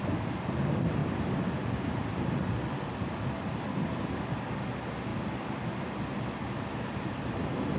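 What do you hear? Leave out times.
Thunder rolling over steady rain.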